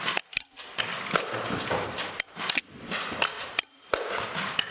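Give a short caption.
Small LEGO electric motor driving the ratcheting firing mechanism of a brick-built rocket launcher, whirring and clattering in repeated bursts with sharp clicks as darts are shot off one after another.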